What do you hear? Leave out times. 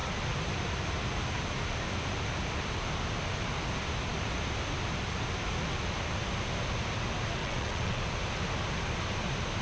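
Iguazu Falls waterfall: a loud, steady roar of falling water, heaviest in the low rumble.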